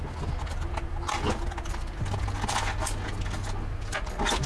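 Small cardboard blind box being opened by hand and the foil-wrapped vinyl figure pulled out: scattered taps, clicks and light rustles of cardboard and packaging, with a sharper click about a second in.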